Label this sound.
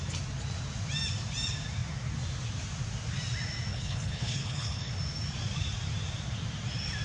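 animal call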